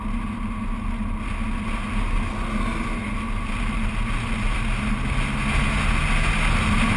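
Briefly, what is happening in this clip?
BMW Z4 Coupé driving on an open road, heard through a camera mounted on the car's outside: a steady rush of wind and road noise with the engine underneath.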